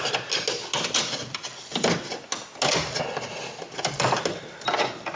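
Irregular clicks and scrapes of wiring being handled inside a steel breaker panel, as a bare copper ground wire and cables are pushed and rubbed against the metal box and cable clamp.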